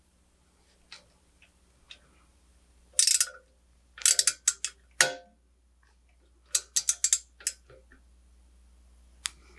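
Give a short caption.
Hand ratchet wrench clicking as it tightens the nut on a V-band clamp holding a wastegate to an exhaust header. The clicks come in several runs with pauses between them.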